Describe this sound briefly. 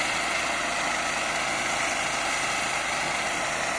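Small TK14 tractor with a front-mounted mulcher running steadily while cutting tall grass, its engine note wavering slightly a few times as the load changes.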